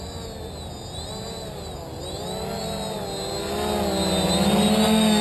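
SKY-Hero Little Spyder quadcopter's four Cobra 2217 950kv brushless motors spinning 10x4.5 props on a 4S battery: a pitched hum whose pitch wavers up and down with throttle changes. It grows louder from about halfway through as the quad comes in close and low.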